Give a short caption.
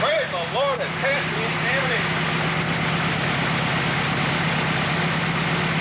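A dune buggy engine idling steadily, a constant low hum with a dense noisy rush above it, which the demonstrator says is running off a water fuel cell. Indistinct voices talk over it now and then.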